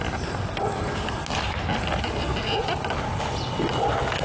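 A few sharp pops of a baseball smacking into a leather glove during a throwing drill, over faint distant voices and open-air background noise.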